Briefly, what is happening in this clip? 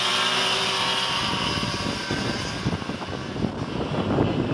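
Several cadet go-karts' small two-stroke engines buzzing at racing revs, their pitches overlapping and rising and falling as the karts accelerate, brake and pass along the circuit.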